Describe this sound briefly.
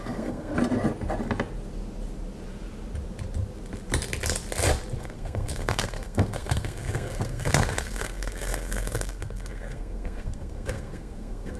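Wooden fork and spoon cutting into and prying apart a fried ice cream ball, its crisp fried coating crackling and crunching in repeated short bursts, with scraping of the utensils against the crust.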